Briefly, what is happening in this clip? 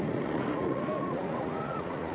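A heavy reef-break wave crashing close by, with a steady roar of surf and whitewater rushing past the boats.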